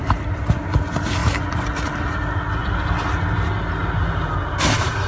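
Scattered light clicks and a short scrape about five seconds in, over a steady low hum: handling noise from work on a pickup's plastic interior trim panels.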